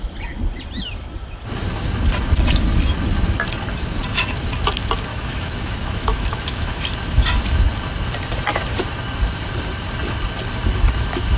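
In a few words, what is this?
kitchen utensils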